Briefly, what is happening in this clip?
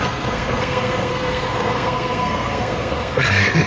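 Robot vacuum running: a steady whirr of its motors with a thin, even whine.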